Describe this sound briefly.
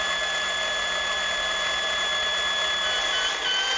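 A sharp snap of an automatic center punch on the rivet.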